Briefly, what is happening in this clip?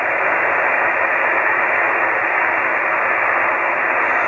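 Shortwave transceiver receiving upper-sideband on the 15-metre band with no station coming through: a steady hiss of band noise, cut off sharply above the voice range by the receiver's narrow filter.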